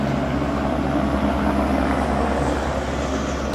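Single-engine helicopter hovering as it lifts off, its rotor and turbine a steady low drone that breaks off near the end.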